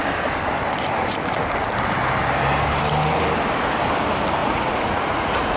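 Steady road and traffic noise from a car driving through city streets. An engine note rises briefly about one and a half to two and a half seconds in.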